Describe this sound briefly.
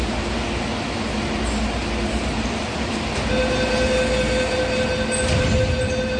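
MTR Tung Chung Line CAF train standing at the platform with a steady hum.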